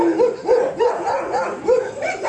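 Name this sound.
puppy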